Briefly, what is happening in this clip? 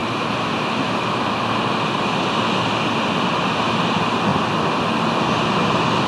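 Steady, even rush of wind and ocean surf below a cliff-top nest, with no breaks or distinct events.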